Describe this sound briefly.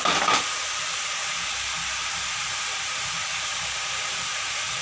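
Steady hiss.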